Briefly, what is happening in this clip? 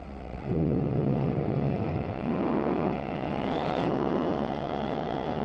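Industrial soundtrack.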